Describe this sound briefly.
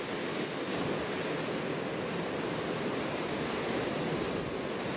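Heavy storm surf from a tropical storm, crashing and churning against rocks, with strong wind buffeting the microphone.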